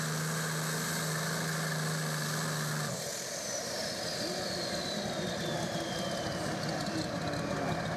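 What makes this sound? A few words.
pulling tractor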